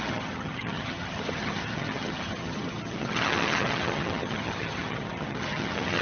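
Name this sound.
waves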